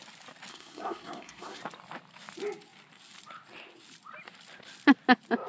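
A dog barking three times in quick succession near the end, short and loud, over faint rustling.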